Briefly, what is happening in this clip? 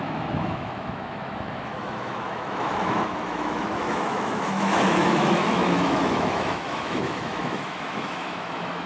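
Street traffic of semi trucks and cars: diesel engines running and tyres on the road.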